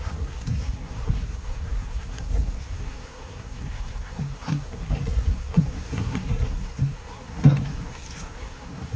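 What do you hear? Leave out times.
Wind buffeting the microphone and small waves lapping against the side of a small boat, a steady low rumble with irregular soft thuds and a few light knocks.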